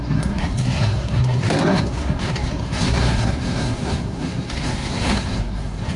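Thin plastic carrier bag crinkling and rustling as it is handled, in small crackly clicks over a steady low hum. A short voice sound about one and a half seconds in.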